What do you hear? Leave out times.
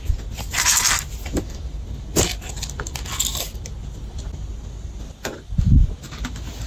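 Hands mixing and kneading glossy slime: irregular bursts of sticky crackling and tearing, with scattered sharp pops and clicks.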